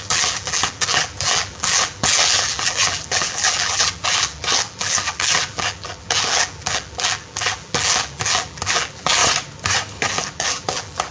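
White plastic spoon stirring fish-bait mix of egg yolk and feed pellets around a plastic basin, scraping the gritty pellets against the basin's side in quick repeated strokes, about three a second.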